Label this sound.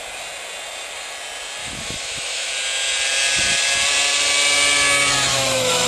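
snowmobile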